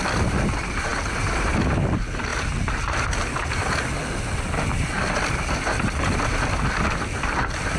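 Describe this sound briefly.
Wind rushing over the microphone of a camera riding on a mountain bike as it descends a trail, with steady tyre rumble and frequent short rattles and knocks from the bike over rough ground.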